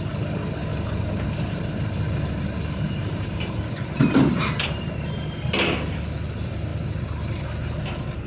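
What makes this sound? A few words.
combine harvester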